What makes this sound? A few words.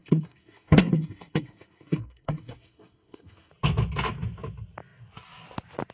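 washing machine tub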